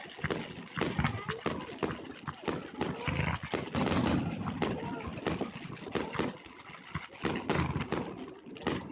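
Fireworks display: aerial shells bursting and crackling in a rapid, irregular run of bangs, a few every second.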